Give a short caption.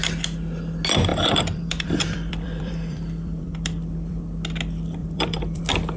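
Scattered light metallic clinks and clicks of a spanner and metal parts being handled as a brass spindle nut is fitted on a mini lathe's spindle.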